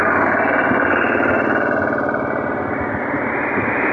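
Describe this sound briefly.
Passing vehicle noise.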